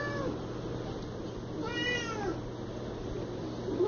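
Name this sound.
cat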